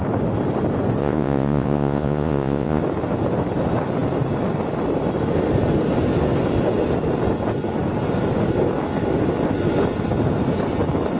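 Engine of a riding rice transplanter running steadily while the machine plants seedlings in a flooded paddy.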